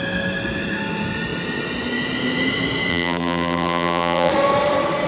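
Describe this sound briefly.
Keikyu electric train accelerating, its traction motors and inverter giving a whine that rises steadily in pitch.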